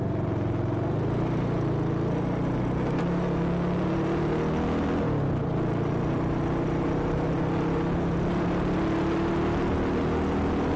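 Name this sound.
motorcycle engine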